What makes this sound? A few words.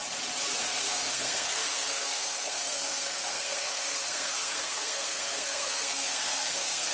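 shower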